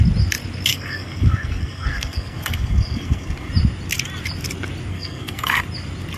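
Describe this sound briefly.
Crisp pani puri shells crunching while being eaten, in short irregular crunches and clicks, with small birds chirping in the background.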